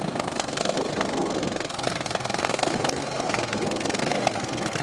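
Racing lawn tractor engines running steadily, with voices in the background.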